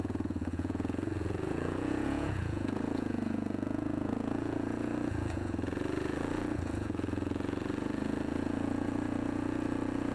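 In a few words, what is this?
ATV engine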